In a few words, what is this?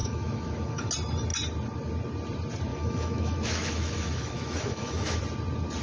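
metal parts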